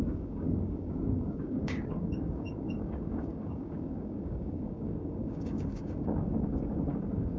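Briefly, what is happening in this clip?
Scattered clicks and knocks of tiling work: tools, buckets and a large ceramic tile handled on a tiled floor, over a steady low rumble, with one heavier thump late on as the tile is set down.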